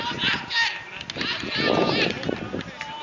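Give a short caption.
People talking outdoors: speech that the recogniser did not write down, likely in Japanese.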